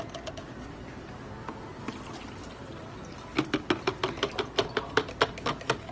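Liquid poured through a plastic funnel into a plastic spray bottle, a soft steady trickle. Then, about three seconds in, a fast, even run of sharp taps or clicks, about six a second, lasting roughly two and a half seconds.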